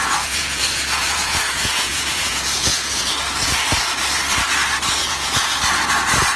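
Dustless (wet abrasive) blasting nozzle running continuously, a loud steady hiss of the water-and-grit jet striking a steel wheel.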